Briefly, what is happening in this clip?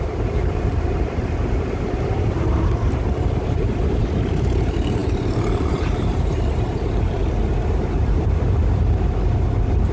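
Passenger train running, heard from inside the carriage as a steady low rumble.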